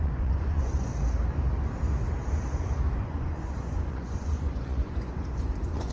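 Outdoor background noise: a steady low rumble with faint, short high chirps repeating about once a second, and a few sharp clicks near the end.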